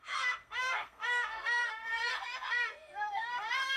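Child laughing loudly in repeated high-pitched bursts, about two or three a second.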